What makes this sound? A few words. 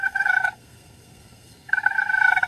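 turkey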